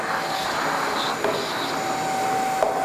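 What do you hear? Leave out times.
Milwaukee M18 FUEL 9-gallon dual-battery cordless wet/dry vac switched on.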